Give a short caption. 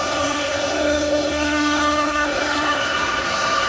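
Hydraulic power unit of a vertical clothing baler running with a steady hum while the press plate compresses the bale.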